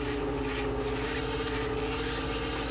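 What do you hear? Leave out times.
Machinery on a salmon purse seiner running steadily.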